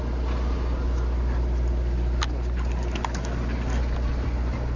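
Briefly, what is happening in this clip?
Sportfishing boat's engine running with a steady low drone. A few short sharp clicks sound over it.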